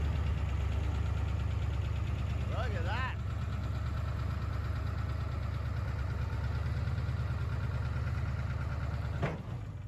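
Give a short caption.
The engine of a circa-1982 dump truck idling with a steady low rumble.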